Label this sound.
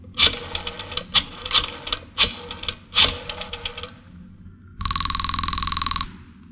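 telephone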